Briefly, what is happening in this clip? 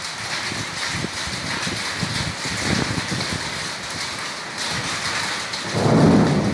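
Heavy rain pouring steadily onto a corrugated metal roof and the ground around it, a dense hiss that holds even throughout.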